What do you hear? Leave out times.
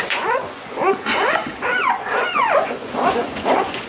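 Young American Water Spaniel puppies whimpering and squeaking: a steady run of short, high, overlapping calls that bend in pitch.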